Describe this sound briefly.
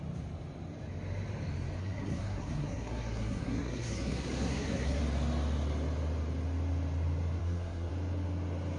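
Marcopolo Paradiso G6 double-decker coach's diesel engine drawing near, growing steadily louder.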